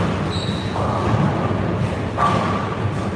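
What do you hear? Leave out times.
Bowling-centre din: balls rolling and pins clattering on the lanes in overlapping swells.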